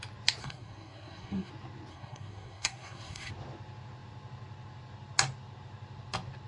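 Small sharp clicks and taps of a motherboard heatsink's squeeze-tab clips being worked loose with a tiny screwdriver: four clicks a second or more apart, with a soft knock between the first two.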